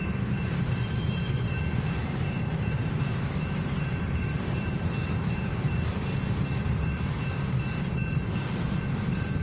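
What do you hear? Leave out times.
Double-stack intermodal container cars rolling steadily past on the rails, a continuous rumble of wheels and cars with a steady high-pitched whine over it.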